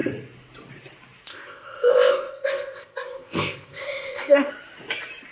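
People laughing and making short vocal sounds and exclamations, with no clear words.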